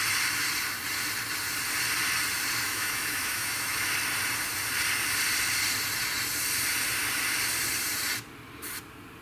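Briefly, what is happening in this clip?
Airbrush spraying black paint onto a small model canopy.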